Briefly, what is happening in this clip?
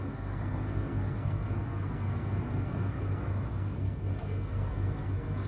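Truck diesel engine idling: a steady low rumble with a fast, even pulse.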